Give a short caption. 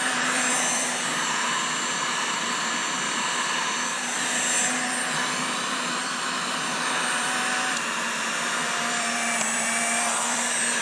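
Heat gun running steadily: a blowing rush of air over a low motor hum, used to shrink heat-shrink tubing over a spliced extension cord.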